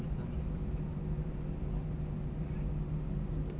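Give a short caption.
Steady cabin drone of an Airbus A320-232's IAE V2500 turbofan engines at low taxi power, a low hum with a couple of steady tones under it.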